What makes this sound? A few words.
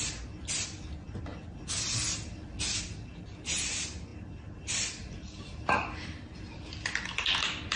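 spray paint can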